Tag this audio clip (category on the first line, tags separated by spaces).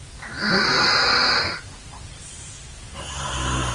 Sound effects > Human sounds and actions
bedroom breathing human male man night rest sleep sleeping snore snoring voice